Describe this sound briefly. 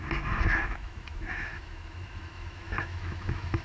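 Wind rushing over the microphone of a camera on a tandem paraglider in flight, a steady low rumble.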